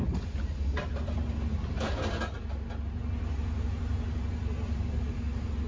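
Cabin sound of an ADL Enviro200 MMC single-deck bus on the move: a steady, heavy engine and road rumble with a few brief rattles. A steady hum comes in about halfway through.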